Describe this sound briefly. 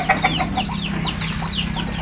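Chickens clucking and peeping.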